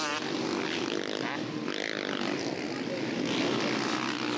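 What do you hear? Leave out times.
Several motocross bikes racing together, their engines revving up and down continuously, with many overlapping rising and falling whines.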